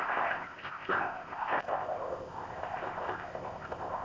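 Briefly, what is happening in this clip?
Water splashing as a swimmer surfaces and swims to a dock.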